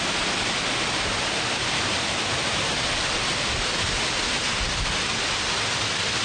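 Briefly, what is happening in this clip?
Steady rushing noise of an 85-metre waterfall, its water falling down a rock face into the plunge pool.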